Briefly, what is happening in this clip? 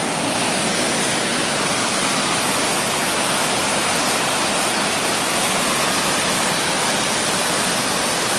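River rapids rushing over boulders: a steady, unbroken rush of white water.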